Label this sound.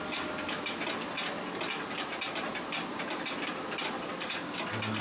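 clock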